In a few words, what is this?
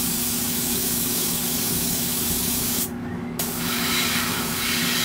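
airbrush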